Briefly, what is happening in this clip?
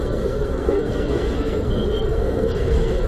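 Steady rushing spray of a firefighter's hose nozzle.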